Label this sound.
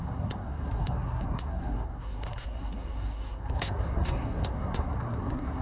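zip ties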